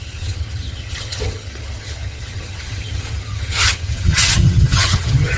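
A blade cutting into banana plant stalks: a few sharp strikes from about four seconds in, over a low rumble of wind on the microphone.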